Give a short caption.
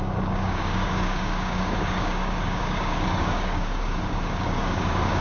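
Audi RS Q8's twin-turbo V8 exhaust, with its large resonator deleted, running steadily at highway speed over road and wind noise.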